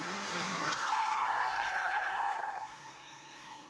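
A car's tyres squealing loudly for about two seconds as it is slid hard across the tarmac in a stunt-driving skid, with tyre smoke. The engine runs under it, and after the squeal cuts off it settles to a lower, steady note.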